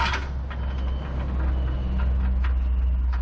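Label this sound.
impact wrench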